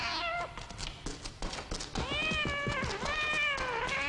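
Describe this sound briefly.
A cat yowling over and over, about five long drawn-out calls, over quick, hard footsteps on a stone floor.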